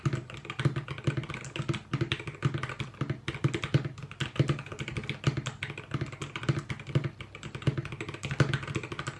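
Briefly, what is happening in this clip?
Typing on a custom 60% mechanical keyboard with lubed C3Equalz Banana Split linear switches on a carbon fibre plate in a bamboo case.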